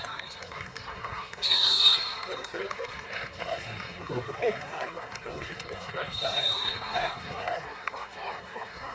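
Several voices of players and sideline spectators calling out at once across an outdoor field. Short, steady high whistle tones cut through them: a faint one at the start, a loud one about a second in, and another around six seconds in.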